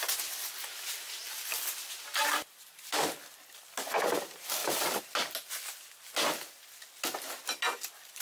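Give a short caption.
Irregular sharp knocks and clatter of bamboo: poles dropped onto a pile and knocking together, and a machete chopping and splitting into bamboo.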